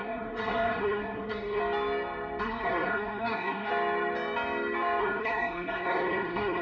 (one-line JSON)
{"title": "velbert, nevigeser strasse, friedenskirche, churchbells - velbert, nevigeser strasse, friedenskirche, glocken im nebel", "date": "2008-07-03 13:47:00", "description": "churchbells during a foggy sunday morning in the spring of 2007\nchurchbells during a foggy sunday morning in the spring of 2007\nproject: :resonanzen - neanderland - soundmap nrw: social ambiences/ listen to the people - in & outdoor nearfield recordings, listen to the people", "latitude": "51.33", "longitude": "7.06", "altitude": "261", "timezone": "Europe/Berlin"}